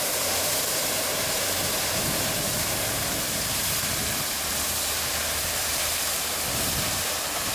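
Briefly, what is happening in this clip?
Steady rushing and splashing of water from a park fountain, with a low hum underneath.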